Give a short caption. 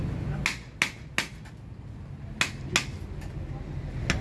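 Small hammer striking the metal housing of an automotive electrical unit being dismantled: about nine sharp metallic taps at irregular intervals, some in quick pairs.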